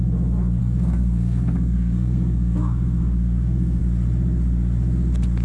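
Fishing boat's diesel engine running steadily with a low drone, with a few light knocks and rattles as steel-framed crab pots are moved on deck.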